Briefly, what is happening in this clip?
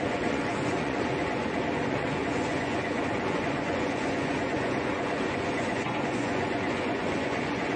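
Ultra-high-pressure hull-washing rig running steadily: an engine-driven drone under the hiss of the water jet on the steel hull.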